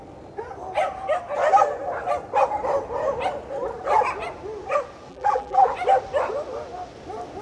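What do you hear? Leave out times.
Dogs barking in rapid strings of short barks.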